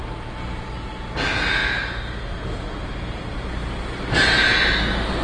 Fengshi Rd., Shigang Dist., Taichung City - Next to the factory
Out of the factory, Factory sound, Traffic sound, Bird call, Binaural recordings, Sony PCM D100+ Soundman OKM II
Taichung City, Taiwan, 1 November 2017